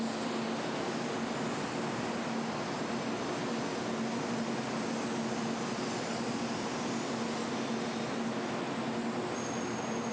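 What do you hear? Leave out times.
Kyushu Shinkansen 800 series train pulling in along the platform: a loud, steady rush of wheels and running gear over a low hum.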